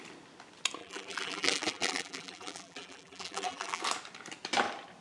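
Plastic packet of silicone fly-tying legs crinkling and rustling as it is handled and opened, in irregular crackles that are sharpest about one and a half seconds in and again about four and a half seconds in.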